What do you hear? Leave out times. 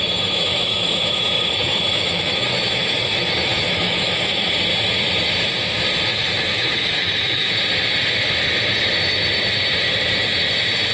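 A four-engine BAe 146-family jet's turbofan engines running at taxi power: a steady high whine over continuous rushing noise.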